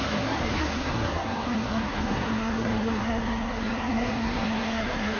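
Paramotor engine and propeller running at a steady throttle, a loud, even drone close to the microphone.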